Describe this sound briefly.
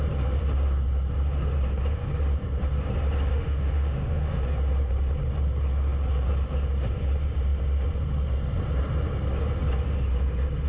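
Yamaha YZF-R3's 321 cc parallel-twin engine running at a steady cruise, mixed with heavy wind noise rushing over the camera microphone on the moving bike.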